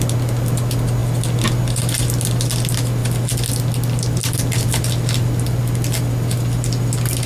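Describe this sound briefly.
Hands handling a small plastic figurine and its parts: scattered light clicks and taps, with brief rustling now and then, over a steady low hum.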